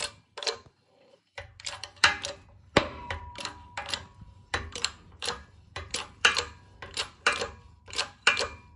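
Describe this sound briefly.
Hydraulic press working to push an old crankshaft bearing sleeve out of an aluminium ATV engine case.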